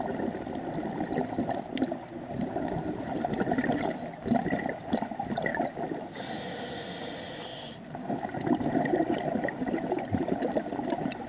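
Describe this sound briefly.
Scuba diver breathing through a regulator underwater.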